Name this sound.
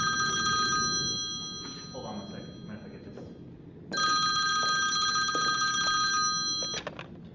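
telephone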